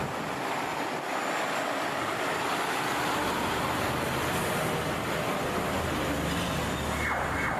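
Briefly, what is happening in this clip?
Scania fire truck pulling out with its diesel engine running.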